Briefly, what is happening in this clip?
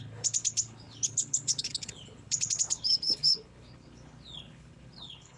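Van Hasselt's sunbird singing in high-pitched bursts of rapid chirps and fast ticking trills, with brief pauses between phrases.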